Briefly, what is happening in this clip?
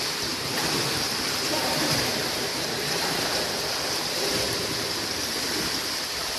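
Continuous splashing and churning water from a swimmer's arm strokes and kicks in an indoor pool, over a steady hiss of pool-hall noise.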